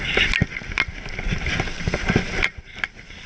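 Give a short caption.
Skis hissing over snow during a downhill run, with many sharp clicks and knocks.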